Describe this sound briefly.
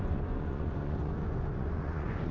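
Car engine and road noise while driving.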